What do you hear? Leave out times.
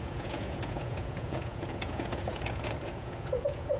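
Light rustling and scratching of newspaper and cardboard as a cat pushes into a hole in a cardboard box.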